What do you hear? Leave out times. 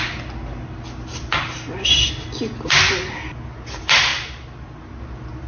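Chef's knife slicing a cucumber into rounds on a bamboo cutting board.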